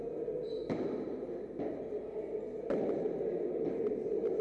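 Padel ball struck by rackets during a rally: two sharp hits about two seconds apart, with a few fainter knocks, over a steady background hum.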